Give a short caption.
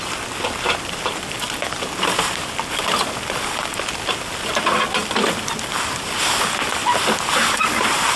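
Camping gear being handled close by: irregular rustling with scattered sharp clicks and knocks.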